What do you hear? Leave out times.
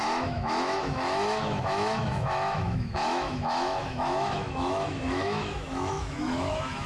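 Drift cars sliding sideways on smoking tyres.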